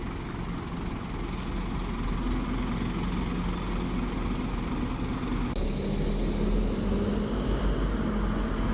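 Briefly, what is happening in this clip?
Town road traffic with diesel buses and cars running and passing.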